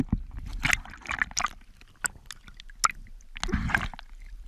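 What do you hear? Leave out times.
Muffled underwater sound picked up through a diving camera's housing: water sloshing and gurgling, with scattered knocks and thumps.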